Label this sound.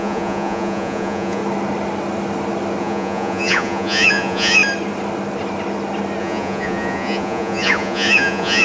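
bird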